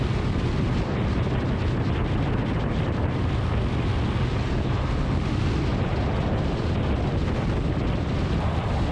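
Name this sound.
motorcycle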